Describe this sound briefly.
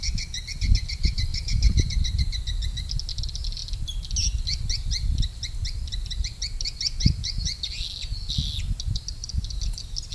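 Swiftlet lure call broadcast from a swiftlet house's speakers: fast, high chirping trills in runs that break off and resume, meant to draw swiftlets in to roost. Wind gusts rumble on the microphone.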